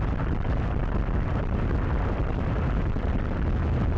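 Yamaha Mio Sporty scooter's single-cylinder engine idling while stopped in traffic, under a loud, steady low rumble of wind buffeting the camera microphone.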